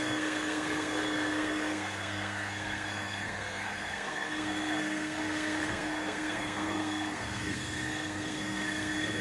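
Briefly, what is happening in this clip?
Husqvarna 436 LiB battery-powered handheld leaf blower running steadily, blowing leaves and pruning debris out from under shrubs: a steady rush of air with a high electric whine.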